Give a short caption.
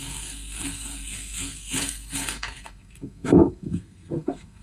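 Masking tape being peeled slowly off the edge of a paper sheet.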